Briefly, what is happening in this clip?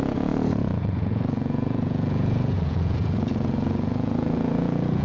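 Asian Beast 200cc dirt bike engine running under way.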